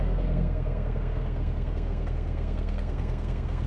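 Vehicle engine running steadily: a loud, even low rumble with a steady hum and no change in speed.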